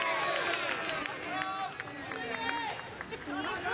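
Several voices shouting and calling out at once, overlapping in a loud, high-pitched babble.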